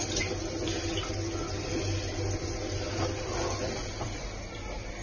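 Water sloshing and lightly splashing as a hand stirs inside a plastic tank of water, pulling apart a clump of submerged water plant.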